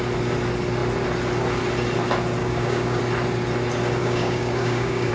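Steady low electrical hum over a faint hiss, even throughout.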